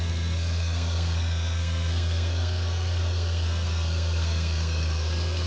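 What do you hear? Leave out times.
Challenger MT765C rubber-tracked tractor's 360 hp diesel engine running steadily under heavy load while pulling a land leveller heaped with soil.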